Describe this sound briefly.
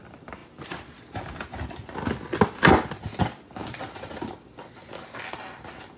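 Paperboard microwave-pizza carton being torn open along its perforations and handled: irregular tearing, rustling and tapping.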